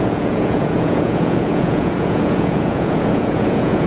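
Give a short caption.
Large ventilation fans running, a loud steady rush of air with a constant low hum underneath.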